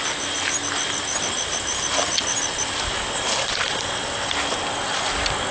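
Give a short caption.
Crickets chirping at night.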